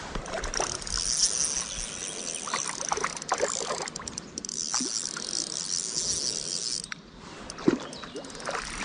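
Water splashing and sloshing in irregular strokes as a hooked char is played and landed. A steady high hiss runs through the first part and cuts off suddenly about six and a half seconds in.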